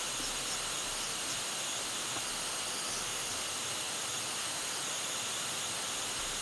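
Steady, even hiss of background recording noise, with no distinct sound events.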